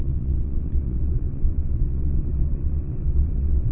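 Steady low road rumble inside the cabin of a moving car: tyre and engine noise at cruising speed.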